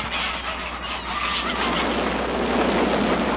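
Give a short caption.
A large flock of greylag geese honking and chattering, with many calls overlapping into a continuous din.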